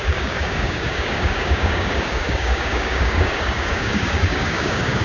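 Small surf washing up onto a sandy beach, a steady hiss of breaking and receding water. Under it runs a low, uneven rumble of wind on the microphone.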